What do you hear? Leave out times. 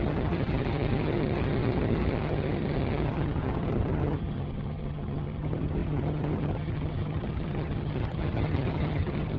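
Loud wind rush buffeting the microphone of a camera on the wing of a Multiplex Blizzard RC plane in fast flight.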